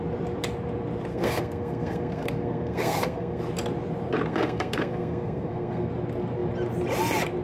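Power drill motor running steadily, spinning a pencil crayon in a handheld pencil sharpener, with a few short scraping and knocking sounds, the loudest near the middle. The motor's pitch drops a little about four seconds in.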